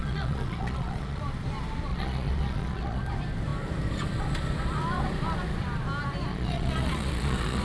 temple fair, Baishatun Matsu Pilgrimage Procession, Firecrackers and fireworks